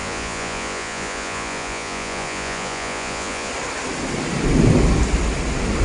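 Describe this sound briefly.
Heavy rain falling steadily during a thunderstorm, with a few low rolls of thunder.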